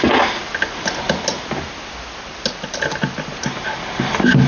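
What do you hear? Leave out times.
AA batteries being pushed into a small plastic pull-out battery holder: irregular clicks, taps and scrapes.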